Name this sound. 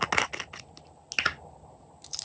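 slime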